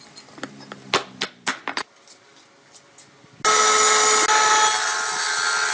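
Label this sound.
planer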